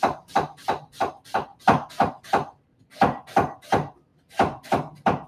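Chef's knife slicing a red onion on a wooden end-grain cutting board: steady knocks of the blade on the board, about three a second, broken by two short pauses.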